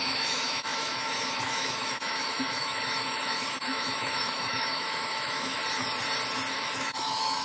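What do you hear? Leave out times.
Electric hand mixer running steadily, its beaters whisking eggs and sugar in a glass bowl.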